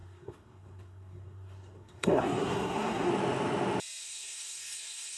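Small high-speed spindle motor spinning a single-point gear cutter. It is quiet for about two seconds, then starts up loud while cutting a tooth into a plastic gear blank. Around four seconds in the sound changes abruptly to a steady high-pitched whine.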